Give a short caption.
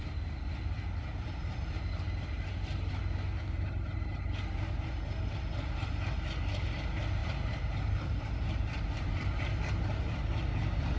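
ALCO WDM-3A diesel-electric locomotive's 16-cylinder engine chugging under power as it pulls a passenger train away, growing steadily louder as it draws near and passes close.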